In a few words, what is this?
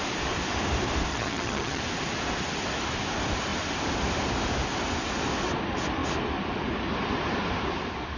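waterfall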